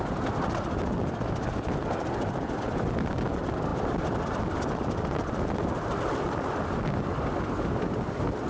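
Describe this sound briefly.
Steady running rumble of a 15-inch-gauge miniature railway train, heard from alongside a moving carriage: wheels rolling on the rails with faint clicks over the rail joints.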